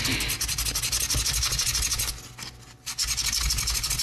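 Sandpaper rubbed by hand over a small turned poplar wood body in rapid short back-and-forth strokes, pausing briefly a little past halfway and then resuming.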